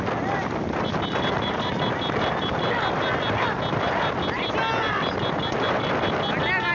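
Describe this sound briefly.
Loud, constant rush of wind on the microphone mixed with motorbike engines running alongside a galloping horse cart.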